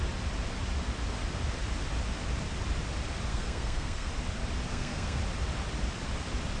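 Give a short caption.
Steady rushing noise with a deep rumble, heard while riding a long escalator in a large airport terminal hall: escalator running and hall air handling blended together.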